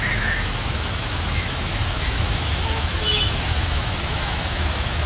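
Insects droning in a steady high-pitched chorus, unbroken throughout, over a low rumble.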